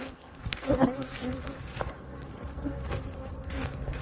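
Honey bees buzzing in flight around the hives, a steady hum, with a few faint clicks and taps.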